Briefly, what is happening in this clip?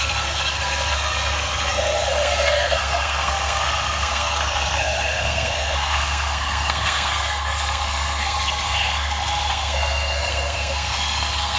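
Heavy-vehicle engine sound with a steady low hum.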